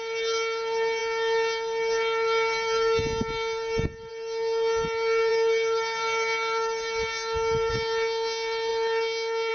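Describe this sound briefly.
Sentry 3V8-H electromechanical warning siren sounding one steady tone.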